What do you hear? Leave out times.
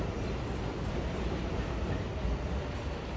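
R188 subway train moving through the station: a steady rumble of wheels on rail.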